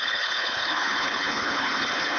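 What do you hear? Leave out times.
Chester benchtop milling machine cutting the edge of a mild steel plate with an end mill.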